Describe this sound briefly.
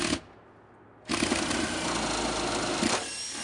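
Cordless drill with a paddle bit boring a starter hole through the roof deck, in several runs with short pauses.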